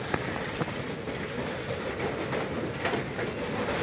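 Passenger train running across a steel girder bridge, heard from aboard: a steady rumble of wheels on rails with a few sharp clacks.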